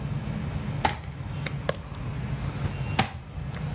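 A few sharp knocks and clicks as thick brownie batter is scraped out of a glass mixing bowl into a metal baking tray, over a steady low hum.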